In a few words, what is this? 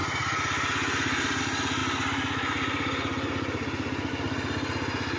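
lawn tractor engine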